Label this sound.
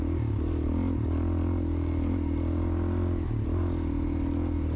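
motorcycle engine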